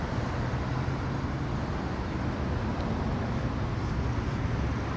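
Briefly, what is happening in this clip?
Steady outdoor background noise: an unbroken low rumble and hiss, like road traffic, with no distinct events.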